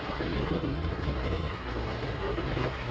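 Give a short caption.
1930s Walker Fenn clockwork tinplate O gauge locomotive running around tinplate track, a steady mechanical rattle of its wheels and spring-driven mechanism.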